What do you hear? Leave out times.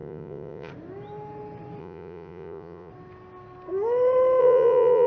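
Wolves howling.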